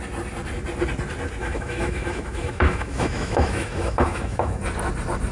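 Chalk writing on a chalkboard: faint scratching strokes, with several short sharp taps of the chalk against the board in the second half.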